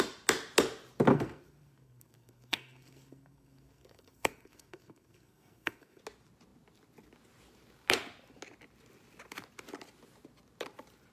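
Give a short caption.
Steel hand tools knocking, tapping and prying at a cowboy boot's nailed heel and sole.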